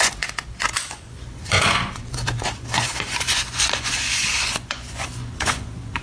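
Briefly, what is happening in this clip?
Paper rustling and crinkling with sharp taps and clicks in irregular clusters, as a paper blind bag and its sticky-note pads are handled and set down on a table.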